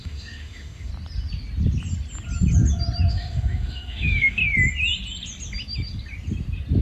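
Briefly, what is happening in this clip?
Songbirds singing in a continuous run of short chirping, warbling phrases.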